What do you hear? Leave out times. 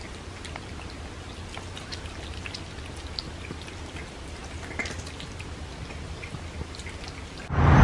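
Cats eating very wet food off ceramic plates: quiet, wet lapping and chewing with scattered small clicks.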